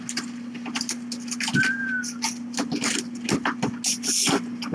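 Rapid, irregular clicks and scratchy taps over a steady low hum, with one short high squeak about two seconds in.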